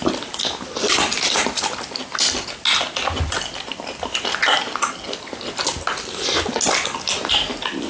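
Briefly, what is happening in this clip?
Close-miked mukbang eating sounds: wet chewing, lip-smacking and sucking as fufu and cow meat are eaten by hand with slimy ogbono soup, heard as a run of irregular sticky clicks and smacks.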